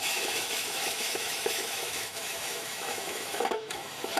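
Hand-cranked spiral potato cutter turning a skewered raw potato through its blade, a steady crisp scraping as the potato is cut into a spiral. Two sharp knocks come near the end.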